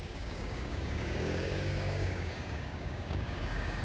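A car drives past close by, its engine tone rising and then falling in pitch around the middle, over a steady low rumble of road traffic.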